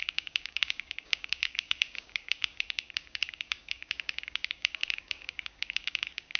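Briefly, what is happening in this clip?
Fast typing on a Jris75 mechanical keyboard with stock HMX Macchiato linear switches, no plate, foam and TX stabilizers: a dense run of key clacks.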